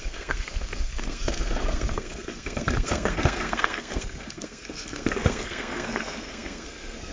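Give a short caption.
Mountain bike descending a dry, loose downhill trail: tyres crunching and sliding over dusty dirt.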